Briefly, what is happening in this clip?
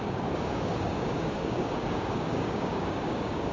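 Wind noise on an action camera's microphone aboard a motorcycle at highway speed: a loud, steady rush with no let-up.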